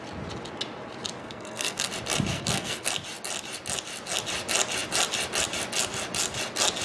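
A carbon motor brush rubbed back and forth by hand on coarse sandpaper: a few slow scrapes, then from about one and a half seconds in quick rasping strokes, about five a second. The brush is being sanded down because it sticks in its brush holder.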